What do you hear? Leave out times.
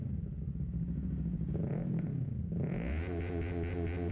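Kawasaki Eliminator 450's 451cc liquid-cooled parallel-twin engine idling.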